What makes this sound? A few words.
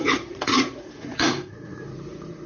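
wok stirring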